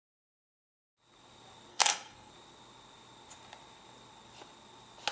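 A Canon EOS 60D DSLR's shutter firing, a short mechanical clack about one and a half seconds in, followed by a few faint clicks and another sharp click near the end, over a faint steady high tone.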